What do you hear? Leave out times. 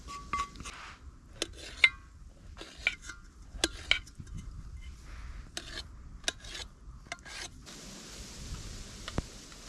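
Metal camp cookware clinking and scraping as a utensil works in a pot.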